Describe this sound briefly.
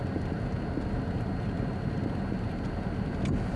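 Truck driving through falling snow, a steady low rumble of engine and road noise heard from inside the cab.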